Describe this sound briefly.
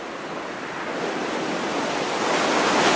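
Ocean surf.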